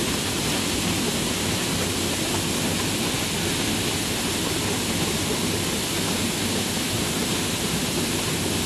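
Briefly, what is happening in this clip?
Steady roar of a large waterfall, a dense rushing-water noise without a break.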